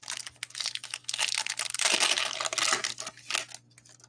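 Crinkling and rustling of trading cards and a foil card-pack wrapper being handled, with many small crackles, loudest a little past the middle.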